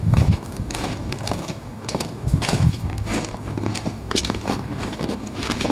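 Footsteps of people walking on rocky dirt and gravel ground, an irregular series of short crunching steps.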